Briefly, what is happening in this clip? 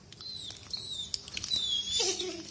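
Saluki dog whining.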